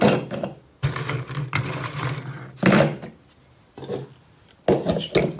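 Dry cocoa biscuits dropped by hand into a plastic chopper bowl, clattering against the plastic and against each other in a handful of separate dry knocks with short pauses between.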